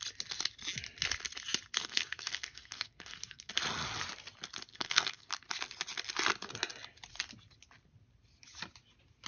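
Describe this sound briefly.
Foil booster pack wrapper of a Pokémon trading card game being torn open and crinkled in the hands.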